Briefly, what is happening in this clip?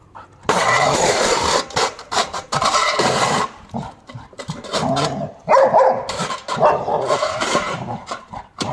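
A Labrador growling and barking in play-aggression as it paws and mouths a stainless steel plate, the plate scraping and clattering on concrete.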